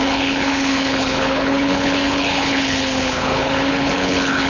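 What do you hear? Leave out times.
Petrol stump grinder with a 25 hp Kohler engine running at full throttle as its 12-tooth cutting disc grinds a tree stump.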